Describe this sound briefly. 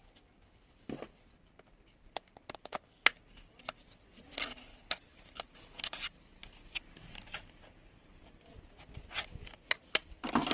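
Hands handling a small plastic computer speaker and prising off its front bezel: scattered sharp plastic clicks and short scrapes.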